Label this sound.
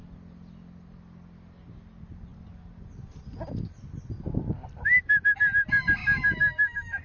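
chicken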